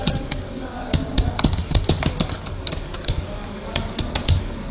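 Typing on a computer keyboard: an uneven run of short key clicks as a few words are typed.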